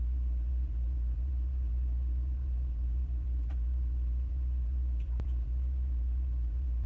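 A steady low electrical hum runs throughout, with two faint clicks about three and a half and five seconds in.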